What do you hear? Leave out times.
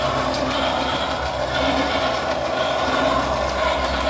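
Battery-powered plastic toy steam train running around its plastic track: a steady mechanical whirring and rattling from its motor and wheels.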